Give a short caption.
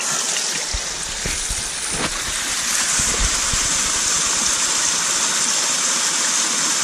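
Small rocky stream running, a steady rush of water.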